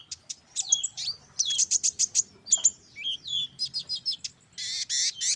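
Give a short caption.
Copper-throated sunbird (kolibri ninja) singing: a long, varied run of rapid high chirps, quick sweeping notes and trills, with a few short buzzy bursts.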